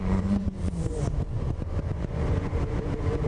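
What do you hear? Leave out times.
Lancia Delta's engine and road noise heard from inside the cabin while driving.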